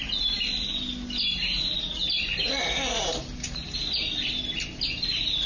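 A small bird chirping over and over, short high chirps about once a second. A faint voice is heard briefly midway.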